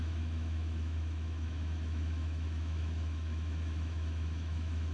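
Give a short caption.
Light single-engine piston aircraft's engine and propeller running steadily in flight, heard from inside the cabin as a loud, even drone.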